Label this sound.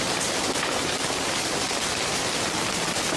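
ambient noise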